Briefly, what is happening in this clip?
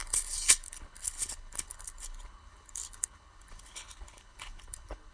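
Plastic shrink-wrap being cut and torn off a plastic toy capsule, crinkling and ripping in several bursts.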